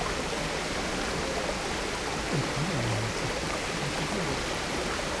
waterfall, Shugakuin Imperial Villa, Kjoto - water flux
garden sonority, voices
Kyōto-shi, Kyōto-fu, Japan, 1 November 2014